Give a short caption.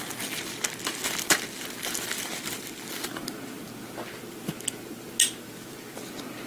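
Bubble wrap and plastic packaging crinkling and rustling as it is handled and pulled apart.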